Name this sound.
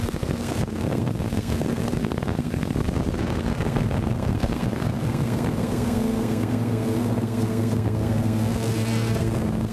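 drone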